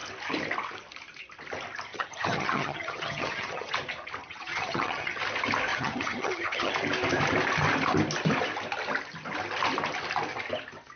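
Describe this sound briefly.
Water splashing and sloshing in a bathtub as a group of week-old ducklings paddle and dabble in shallow, bubbly bath water.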